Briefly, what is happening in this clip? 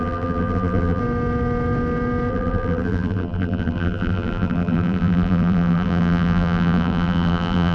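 MBK 51 moped's 50cc two-stroke single-cylinder engine running hard under way, with wind rushing over the microphone.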